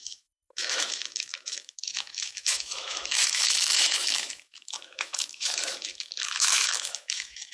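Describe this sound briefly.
Packaging crinkling and rustling in irregular spurts as the thermal pad for an NVMe SSD is pulled out of it.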